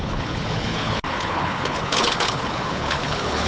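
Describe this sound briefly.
City street traffic noise: a steady hum of passing cars and trucks.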